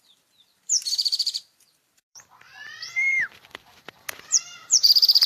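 Olive-backed sunbird singing: a fast, high trill about half a second in, then a run of quick rising and falling whistled notes, and a louder fast trill near the end.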